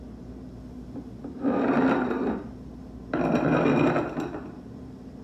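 Two rubbing, scraping sounds, each about a second long, as glass-ornament topiaries are handled and shifted on the countertop; the second starts abruptly and is a little louder.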